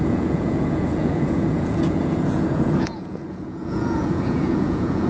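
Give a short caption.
Boeing 747-400 cabin noise while taxiing: a steady rumble of engines and air-conditioning with a faint high whine.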